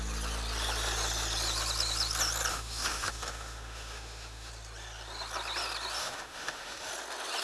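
Electric motor and gears of a Kyosho Tomahawk 1/10 2WD RC off-road buggy whining. The pitch rises and falls as the car accelerates and brakes around the track. A low held background drone fades out near the end.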